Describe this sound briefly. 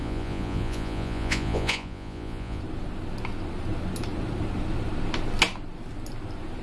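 A metal wheel cutter scores a sheet of soft sweet dough in a plastic tray, with scattered sharp clicks and taps as the cutter meets the tray.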